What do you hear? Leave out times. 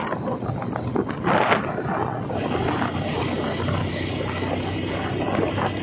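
Motorcycle running at steady road speed, with wind rushing over the microphone.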